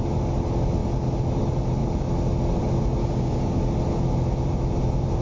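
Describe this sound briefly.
Piper Arrow II (PA-28R-200) in flight, its four-cylinder Lycoming engine and propeller droning steadily.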